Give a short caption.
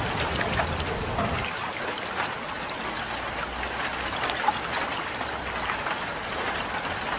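Steady soft rain, a dense patter of small drops.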